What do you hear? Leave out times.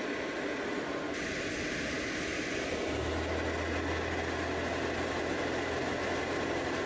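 AC Infinity Cloudline T6 six-inch inline duct fan running at its upper speed settings: a steady rush of air with a faint whine.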